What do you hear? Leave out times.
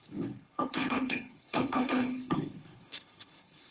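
Wooden spatula scraping and tapping against a stone-coated non-stick pot while chopped tomato, onion and peppers are stirred, over a steady frying sizzle.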